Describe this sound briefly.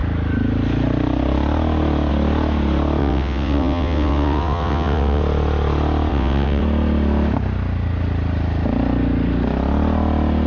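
Suzuki King Quad ATV engine running under the rider's throttle, its pitch rising and falling again and again as it speeds up and slows down.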